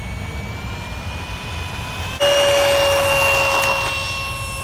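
Electric ducted fan of an RC F/A-18 model jet whining as it spools up, the pitch rising slowly. About two and a half seconds in the whine jumps abruptly louder, then holds and sags slightly in pitch.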